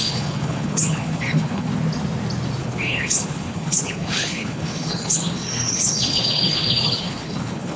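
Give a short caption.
Birdsong.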